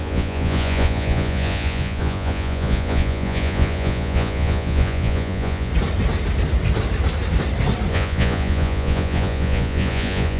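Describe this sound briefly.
Freight wagons of a pig-iron train rolling past close by: a steady low rumble of steel wheels on rail with a running clickety-clack of wheels over rail joints.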